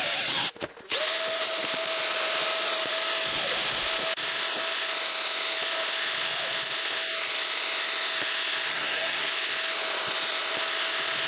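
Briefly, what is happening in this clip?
A loud burst of noise.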